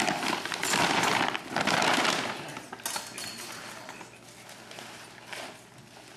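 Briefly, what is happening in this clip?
Crinkling, clinking handling noise.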